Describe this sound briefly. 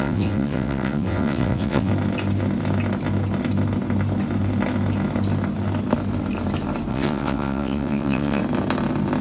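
A thin stream of tap water trickles onto the bottom of a stainless steel kitchen sink while a ragdoll cat drinks from it, with faint scattered ticks of drops. A steady low hum runs underneath.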